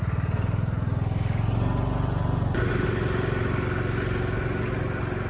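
A motor vehicle's engine running close by, with a steady pulsing beat that rises slightly about half a second in. Its tone changes about two and a half seconds in.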